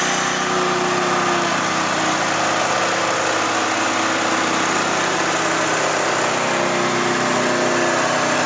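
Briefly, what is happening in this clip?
The small engine and vacuum pump of a crane-mounted vacuum lifter run steadily, with a truck engine running alongside.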